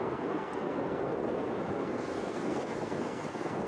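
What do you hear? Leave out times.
Jet airliner passing low overhead on its landing approach.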